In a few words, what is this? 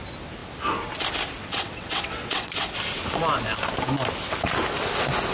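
clicks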